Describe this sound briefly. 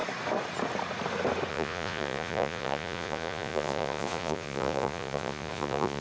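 Land Rover Discovery's 2.7-litre TDV6 diesel engine pulling steadily up a rocky dirt track, growing louder as it comes closer.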